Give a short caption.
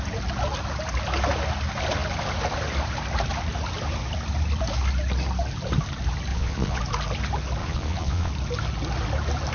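Seawater flowing steadily along a tidal canal, a continuous rushing trickle with a low rumble underneath.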